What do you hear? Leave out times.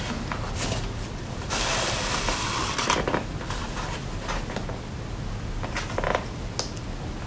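Linen bookbinding thread drawn through the fold of a signature of heavy paper while sewing.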